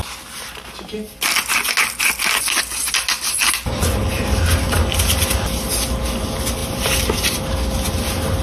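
A hand-twisted spice grinder grinding salt and pepper, a couple of seconds of rapid crunching clicks starting about one and a half seconds in. After that, faint soft rustling as gloved hands press chicken breast into the seasoned flour.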